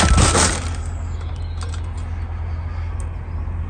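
Plastic packaging rustling and stainless exhaust pipework being handled in a cardboard box, which stops within the first second. A low steady hum follows, with a few faint clicks.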